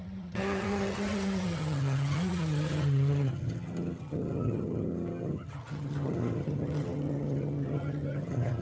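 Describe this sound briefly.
Rally car engines revving hard past the camera, the pitch climbing and dropping with each gear change and lift, in a series of short cut-together passes.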